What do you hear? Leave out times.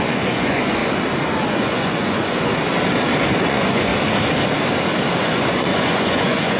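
Ocean surf breaking and washing up a sandy beach: a steady rush of waves that swells a few times as bigger waves break.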